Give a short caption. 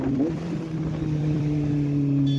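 Kawasaki inline-four motorcycle engine running under the rider, its pitch climbing in long pulls of acceleration and dropping back several times as the throttle is rolled off or the gear changes.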